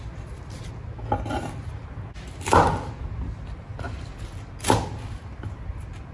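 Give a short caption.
A large kitchen knife chopping through green vegetable stems on a wooden cutting board, about a dozen single chops at uneven intervals.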